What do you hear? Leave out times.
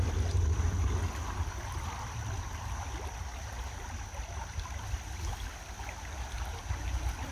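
Shallow river water running, with a low rumble underneath and a thin steady high tone.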